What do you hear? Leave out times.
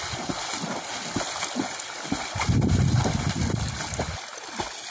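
Water splashing from a swimmer's arm and leg strokes in a farm pond.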